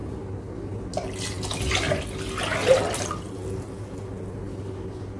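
Coconut milk poured in a thin stream into a stainless-steel pressure cooker pot of frothy liquid, splashing loudest from about one to three seconds in. A steady low hum runs underneath.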